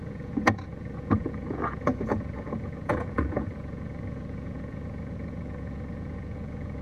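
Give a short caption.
A sailboat's engine idling steadily at the dock.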